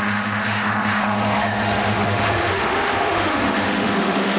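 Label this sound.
helicopter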